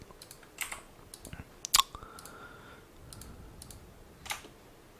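Computer keyboard keystrokes and mouse clicks, a scattering of separate taps, the sharpest about two seconds in.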